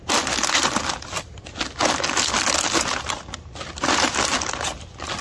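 Wrapping crinkling and crumpling as it is handled, in several irregular bouts with short pauses.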